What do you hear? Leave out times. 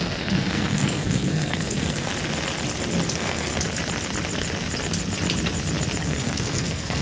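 Steady heavy rain falling and splashing.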